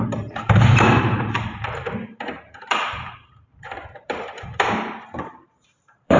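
A key rattling and turning in a metal door lock and the door being handled: a string of loud clattering knocks and clicks with short gaps between them.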